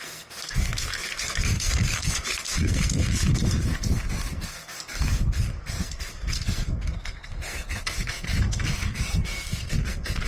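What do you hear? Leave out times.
Pebbles clicking and shifting as they are set by hand.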